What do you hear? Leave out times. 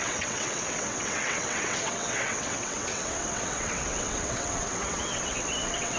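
Steady high-pitched insect chorus of a tropical forest.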